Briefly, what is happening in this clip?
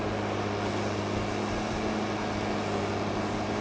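Tractor diesel engine running steadily under load as it pulls a plough through the soil, a constant low hum that holds its pitch.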